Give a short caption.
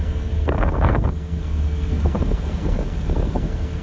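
A boat's engine running with a steady low drone, with wind buffeting the microphone.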